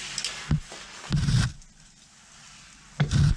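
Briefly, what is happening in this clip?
Ratchet wrench working loose the oil drain plug on a tractor's rear axle final drive: a few heavy knocks.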